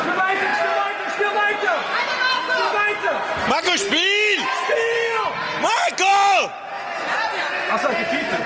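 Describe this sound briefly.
Spectators' and players' voices echoing in a large sports hall during an indoor football match, with thuds of the ball.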